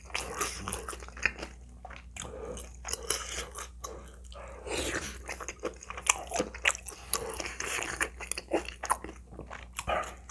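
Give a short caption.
Close-miked chewing of crispy pepper-coated roast chicken and spicy tteokbokki: irregular crunching with many sharp mouth clicks.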